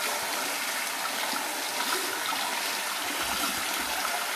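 Bathroom sink tap running steadily, hot water left on to warm up.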